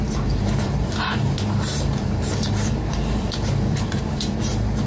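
Close-up eating sounds: chewing with mouth smacks, and fingers picking through a pile of saucy stir-fried shellfish meat, heard as scattered soft wet clicks over a steady low hum.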